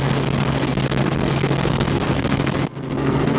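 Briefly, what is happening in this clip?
Helicopter cabin noise: the rotor and engine drone loudly and steadily, heard from inside the cabin.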